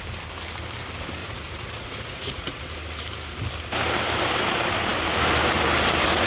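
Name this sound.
rain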